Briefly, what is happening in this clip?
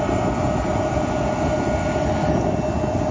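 Jet engines of a Boeing 757 running steadily as it taxis: a loud, even rush with a steady whine held over it.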